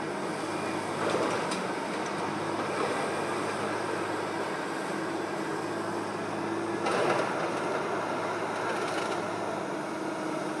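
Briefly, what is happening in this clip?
Demolition machinery working on a factory: a steady engine rumble, with scattered sharp clanks and crunches of metal and debris.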